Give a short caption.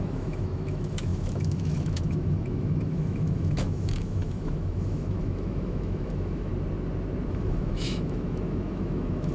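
Honda N-One Premium Tourer kei car driving, with the steady engine and road noise heard from inside the cabin.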